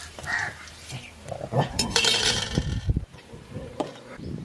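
A metal spatula scraping and clinking against a kadai (wok) as fried pieces of raw jackfruit and potato are lifted out, with a cluster of sharp clinks and scrapes in the middle and a few more clinks near the end.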